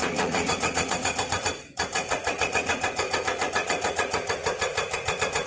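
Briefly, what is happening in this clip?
Hydraulic breaker on an XCMG XE215C excavator hammering rock in rapid, even blows, stopping briefly a few times.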